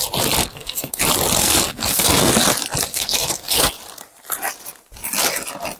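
Plastic mailer bag crinkling and rustling as it is torn and pulled open by hand, in loud bursts for about four seconds, a short lull, then another burst of rustling near the end.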